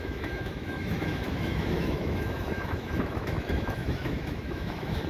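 Freight train cars rolling past, tank cars then centerbeam flatcars loaded with lumber, steel wheels rumbling and clacking over the rails.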